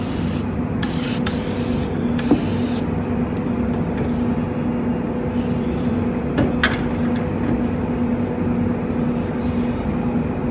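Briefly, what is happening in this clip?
Activator sprayed from an aerosol can onto hydrographic transfer film floating in a dip tank.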